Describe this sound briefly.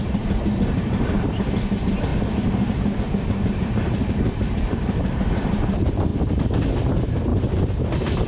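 Passenger train in motion, heard from on board: a steady, loud running rumble of wheels on the rails with a low hum underneath.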